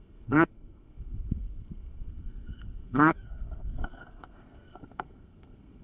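Two loud single duck quacks about three seconds apart, each short and raspy, with a few faint short calls after the second.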